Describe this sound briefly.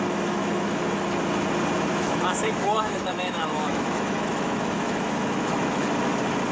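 Six-cylinder diesel engine of a Mercedes-Benz 1113 truck running at road speed, heard from inside the cab.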